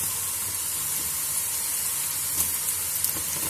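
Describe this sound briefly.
Thin slices of elephant yam dropped into hot oil and deep-frying.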